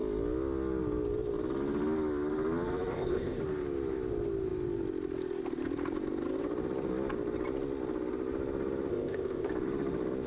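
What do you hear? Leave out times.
A 1972 Yamaha LT2 100 Enduro's 100cc single-cylinder two-stroke engine running as the bike is ridden, its revs rising and falling again and again.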